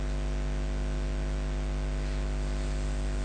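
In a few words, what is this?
hum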